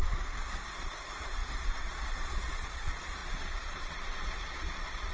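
Steady rush of falling water from a waterfall, with uneven low rumbling underneath.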